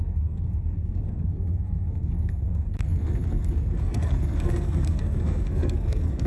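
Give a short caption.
Car driving on a corrugated dirt road, heard from inside the cabin: a loud, steady low rumble from the tyres on the rough surface, with frequent small knocks and rattles.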